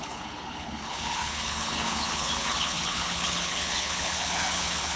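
Chainsaw running and cutting into a tree trunk, growing louder about a second in, its pitch wavering as it works through the wood.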